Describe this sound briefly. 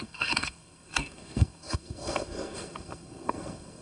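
Sharp metallic clicks and clacks of a Benjamin Bulldog .357 PCP air rifle being worked and loaded.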